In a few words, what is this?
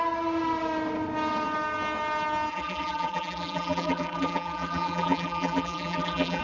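train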